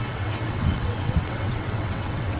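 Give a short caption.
Occasional sharp chops of a cleaver on a wooden cutting board as chicken is cut up, over steady outdoor background with a low hum and repeated high chirps.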